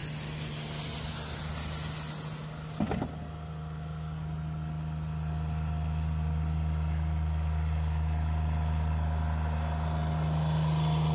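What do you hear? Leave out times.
Skid-steer loader with a rotary broom attachment clearing snow, its engine running steadily.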